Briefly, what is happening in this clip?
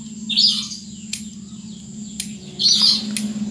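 Bonsai scissors snipping twigs and leaves.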